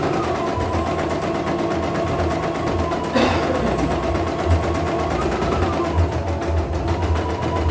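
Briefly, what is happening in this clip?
CNY E900 computerized embroidery machine stitching a design: rapid, even needle strokes over a motor whine that shifts up and down in pitch a few times.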